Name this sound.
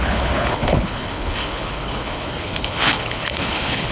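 rustling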